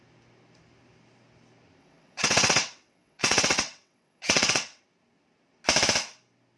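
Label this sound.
airsoft rifle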